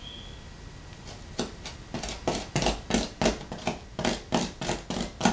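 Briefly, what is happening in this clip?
Fingernails scratching and picking at packing tape and a plastic label sleeve on top of a cardboard box.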